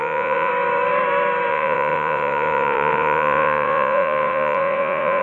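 Quadcopter drone motors whining with a steady pitched hum that dips in pitch just after the start, then holds with a slight waver.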